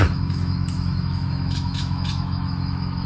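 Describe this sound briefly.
Insects, crickets by the sound of it, trilling steadily with short repeated chirp pulses over a steady low hum.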